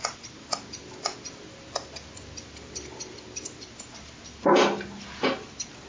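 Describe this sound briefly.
Curved grooming scissors snipping stray tufts of dog fur around a paw: quick, irregular light metallic snips.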